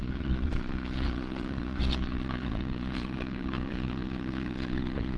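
A steady engine drone holding one pitch, with a few faint clicks on top.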